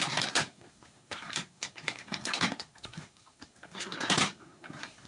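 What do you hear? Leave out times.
Dalmatian tearing and chewing a plastic dog-food bag: crinkling, crackling rustles in irregular bursts, with a few quieter gaps between.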